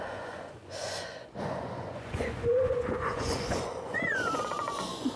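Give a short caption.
Someone blowing on a spoonful of hot kimchi stew, with puffs of breath and slurping.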